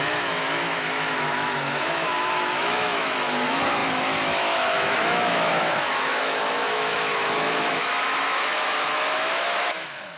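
Modified pulling tractor's supercharged engine running flat out under load as it pulls the sled, its pitch wavering up and down. Near the end the engine note drops away sharply.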